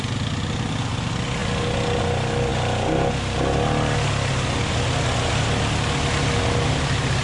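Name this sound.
ATV engine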